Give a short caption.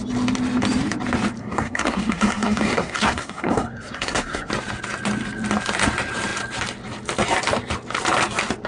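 A yellow paper mailing envelope being torn and pulled open by hand: irregular crinkling and tearing, with a couple of sharper snaps.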